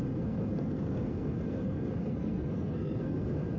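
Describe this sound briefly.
Airbus A320 cabin noise in flight while climbing out after takeoff: a loud, steady rush of engine and airflow noise with a faint steady hum over it.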